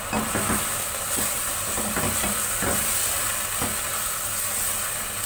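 Beef keema (mince) sizzling in hot oil as it is bhuna-fried with its spices, stirred by a spoon that scrapes and knocks against the pan every second or so.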